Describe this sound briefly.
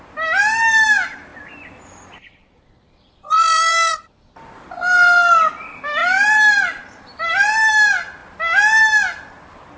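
Peacock (Indian peafowl) calling.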